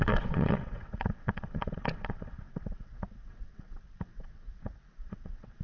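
Gear-handling noise on a fishing kayak: a loud rustling burst about a second long, then scattered sharp clicks and knocks, a few each second.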